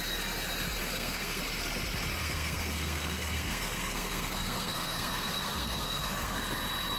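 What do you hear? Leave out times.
Steady rushing wind noise on the microphone, with uneven low buffeting rumble.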